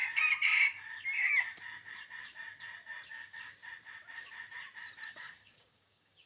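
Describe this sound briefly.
Red junglefowl decoy rooster crowing a few times, with clucking in between.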